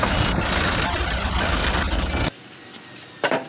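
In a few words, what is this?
forklift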